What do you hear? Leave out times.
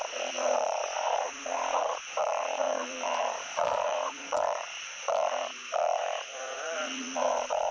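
Dense chorus of oung, narrow-mouthed frogs (Microhylidae), and other frogs calling together.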